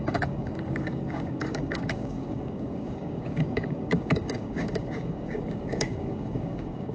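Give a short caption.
Small, sharp metal clicks and taps from tweezers and a precision screwdriver working a phone's steel connector shield and its tiny screws, in three quick clusters of two or three clicks each. Later a run of faint, rapid ticks and light scratching follows.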